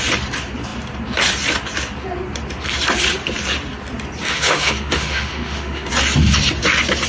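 Glossy photobook pages being turned by hand, a short papery swish every second or two, with a dull thump of the book being handled about six and a half seconds in.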